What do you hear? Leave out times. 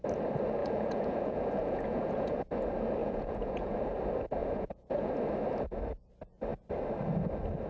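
Steady rushing of fast stream water.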